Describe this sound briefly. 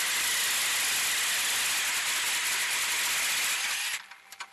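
DeWalt 18-volt cordless impact driver hammering on a bolt, running in two long bursts.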